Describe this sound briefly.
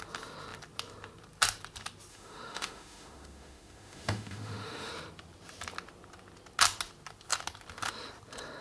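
Plastic Rubik's Cube being twisted by hand: irregular clicking and clacking of the layers as they turn, with a few sharper clicks.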